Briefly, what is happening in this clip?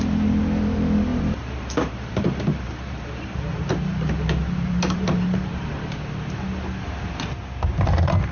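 Groceries and plastic containers being put onto the wire shelves of a small refrigerator: scattered knocks and plastic clatters.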